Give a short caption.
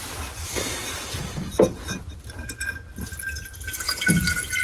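Water running from a plastic jug's spigot into a small stainless steel moka pot base, in three pours, the first the longest, with the pitch of the filling vessel ringing through the stream. A couple of sharp metal clinks come before it as the pot is handled.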